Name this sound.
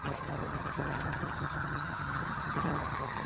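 RC car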